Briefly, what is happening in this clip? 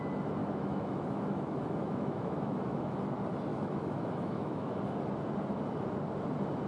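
E5 series Shinkansen train moving slowly along the platform, a steady low hum over a constant rumble.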